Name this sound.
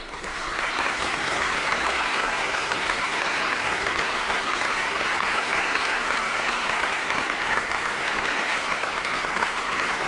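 applause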